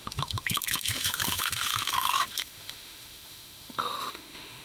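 Bourbon glugging and splashing out of the bottle into a mug for about two and a half seconds, the pitch rising briefly as it fills, then stopping.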